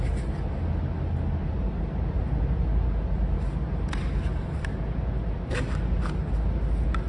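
Hard plastic toy wafer pieces clicking and tapping against each other as they are handled: a few sharp clicks, mostly in the second half, over a steady low rumble.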